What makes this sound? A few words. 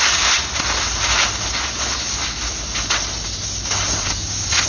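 tire air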